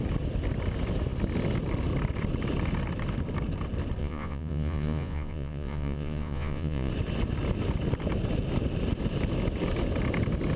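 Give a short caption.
Wind rushing over a camera microphone mounted on a hang glider in flight: a loud, steady low rumble of airflow buffeting the mic.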